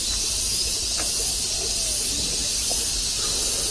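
Insect chorus from the garden vegetation: a faint, steady, high-pitched hiss-like drone.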